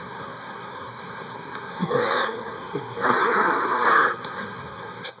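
A man smoking a cigarette, breathing the smoke in and out: two soft breathy rushes, a short one about two seconds in and a longer one about a second later.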